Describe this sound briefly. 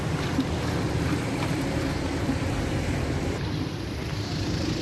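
Steady street traffic noise from cars on the road, a continuous low rumble without pauses.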